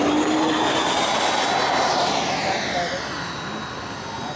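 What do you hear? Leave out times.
Four electric ducted fans of a Freewing AL-37 RC airliner whining on a fast flyby.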